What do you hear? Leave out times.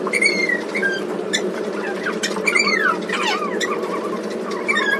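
A dog whining: short high whimpers, each falling in pitch, repeated irregularly over a steady low hum.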